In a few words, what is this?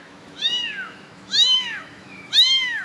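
kitten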